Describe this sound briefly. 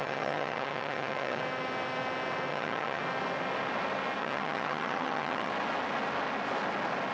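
Sky Surfer RC glider's electric motor and pusher propeller whining at steady throttle, with a rush of air past the onboard camera.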